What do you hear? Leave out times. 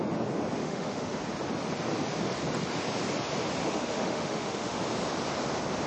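Surf breaking on a sandy beach, a steady wash that swells and eases gently, with wind buffeting the microphone.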